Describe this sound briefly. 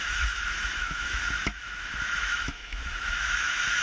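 Snowboard sliding and carving over snow: a continuous hiss and scrape with a low, gusty rumble of wind on the microphone. It grows louder as the ride goes on.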